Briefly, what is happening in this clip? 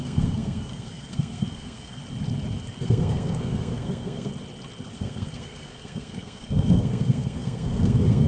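Thunderstorm.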